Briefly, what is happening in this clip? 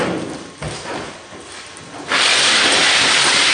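Rolled aluminum diamond plate sheets being unrolled over cardboard: repeated swells of sheet metal sliding and flexing.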